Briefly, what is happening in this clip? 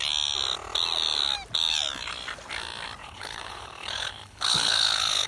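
Silver gulls squawking loudly over one another in a crowd, harsh overlapping calls with brief gaps, mixed with short runs of quick repeated higher notes.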